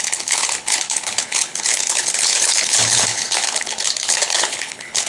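A small clear plastic packaging bag crinkling and rustling in the hands as it is opened to take out a model kit's rubber tyres, in dense, irregular crackles.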